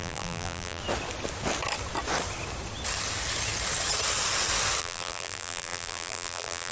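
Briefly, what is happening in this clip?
Hot grilled kebab meatballs wrapped in caul fat sizzling and crackling as the metal skewers are slid out of them.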